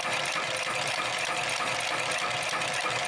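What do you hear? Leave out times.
Cowboy 71008R automatic heavy-duty sewing machine stitching through thick twisted rope, running steadily with a fast, even stitch rhythm.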